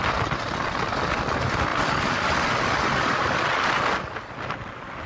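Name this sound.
wind noise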